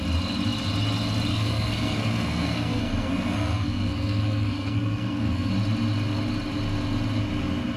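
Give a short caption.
Demolition derby car's engine heard from inside the stripped cabin, revving up and easing off again and again, with a thin steady whine running over it.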